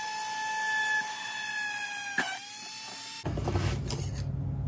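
Handheld rotary tool drilling a small hole through the tail of a wooden lure: a steady high motor whine whose pitch dips briefly as the bit bites, about two and a half seconds in. The tool stops suddenly about three and a half seconds in, and low handling and rustling sounds follow.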